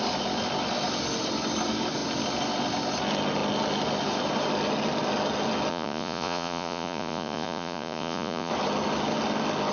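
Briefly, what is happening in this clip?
Bench grinder running with a steady hum while its wire wheel scrubs the rust off a rusty steel mill file pressed against it: a continuous scratchy hiss of wire bristles on metal.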